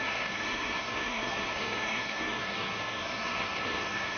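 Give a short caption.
Tour helicopter in flight heard from inside the cabin: a steady engine whine with several held tones over a constant roar, and the rotor's low, even beat underneath.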